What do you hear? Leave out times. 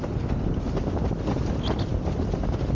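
Wind buffeting the microphone of a windsurfer planing at speed, over the rushing and hissing of water under an iSonic slalom board. Frequent irregular sharp slaps and spray hits as the board skips across the chop.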